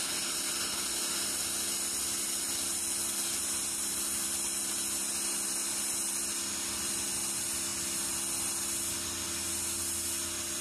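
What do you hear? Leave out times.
Pressure washer running steadily and loudly: the pump's motor hum under the hiss of the high-pressure water jet spraying onto concrete.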